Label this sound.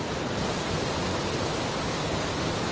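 weir water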